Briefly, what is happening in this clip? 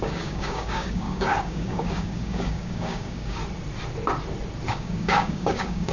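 Spatula scraping and lightly tapping against a kadhai while stirring a dry gram-flour and semolina mix roasting in ghee.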